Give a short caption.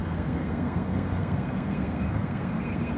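RapidKL light-rail train pulling away from the platform: a steady rumble and low hum.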